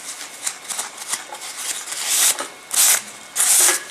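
Satin ribbon being drawn through crocheted yarn work by hand: three short rustling swishes in the second half, with light handling ticks between.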